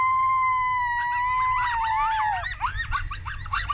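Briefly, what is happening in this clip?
Coyotes yipping and howling: a fast, warbling chorus of yips.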